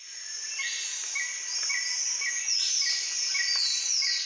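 Outdoor insect-and-chirp ambience fading in: a steady high insect drone with a short high chirp repeating about twice a second, and two falling high sweeps around the middle.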